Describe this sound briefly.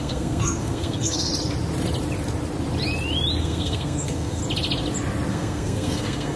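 Small songbirds calling.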